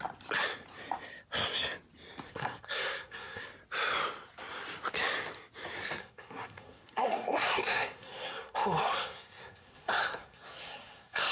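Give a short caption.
A man's irregular, forceful breaths and huffs of effort as he hauls himself into bed with his arms while recovering from surgery, with bedding rustling.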